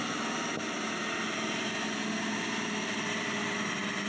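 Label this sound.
tractor engine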